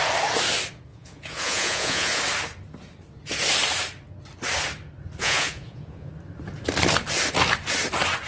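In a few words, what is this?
scraping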